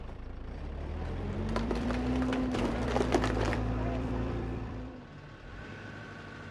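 Diesel engine of a JCB 535-95 telehandler running and revving up under load as its tyre rolls onto a white door, which cracks and splinters repeatedly under the weight. The engine falls back about five seconds in, leaving a quieter steady machine hum.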